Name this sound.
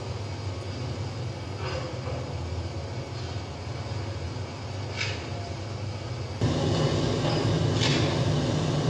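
soundscape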